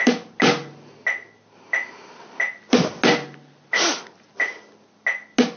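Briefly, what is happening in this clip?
Snare drum double strokes played with wooden sticks against a metronome.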